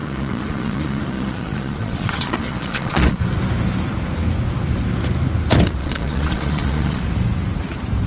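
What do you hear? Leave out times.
Two car doors of a 2011 Ford Focus SE shut with sharp thuds.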